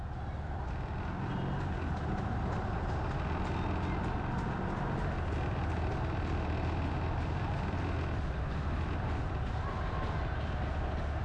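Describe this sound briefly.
Steady road and engine noise from a motorbike riding along a city street, picked up by a camera mounted on the bike, with a heavy low rumble.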